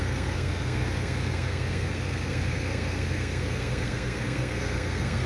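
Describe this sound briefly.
Heavy engine of the sand-unloading dredge pump running steadily with a low drone, over a constant hiss of the water jet from a high-pressure hose.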